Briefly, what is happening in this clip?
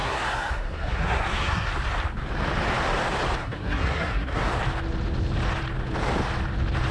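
Skis sliding and scraping down a packed piste, the hiss swelling with each turn, over heavy wind buffeting the microphone.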